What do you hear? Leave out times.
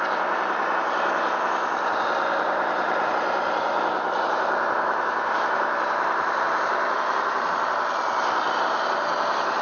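Radio-controlled model construction truck running with a steady engine-like drone.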